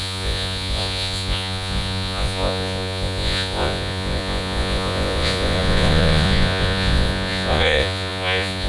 集成飯店, Jincheng Township - At the restaurant
At the restaurant
福建省, Mainland - Taiwan Border, 2 November 2014, 19:03